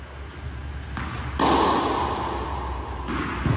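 A tennis ball is struck hard by a racket about a second in, just after a lighter knock, the hit echoing through a large indoor tennis hall; a softer thud comes near the end.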